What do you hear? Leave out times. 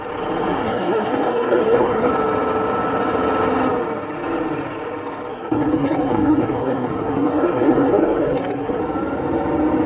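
A heavy wheel loader's diesel engine working hard as it pushes a granite block off a quarry bench.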